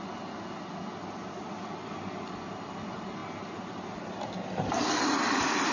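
LG 5 kg front-loading washing machine running mid-cycle with a steady churning noise; about five seconds in, a louder rushing hiss starts.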